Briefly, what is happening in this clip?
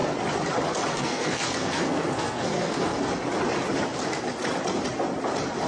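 Continuous rapid clatter of plastic sport stacking cups being stacked and unstacked at many tables at once, with a few sharper clicks from cups close by.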